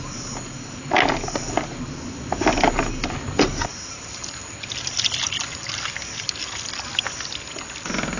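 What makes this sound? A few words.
camp ambience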